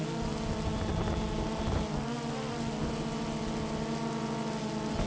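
Quadcopter's electric motors and propellers whining in flight, several close tones drifting up and down in pitch against each other as the rotors change speed.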